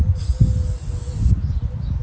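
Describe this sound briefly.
Aerosol spray paint can hissing in repeated short bursts as paint is sprayed, over a steady low rumble of wind on the microphone.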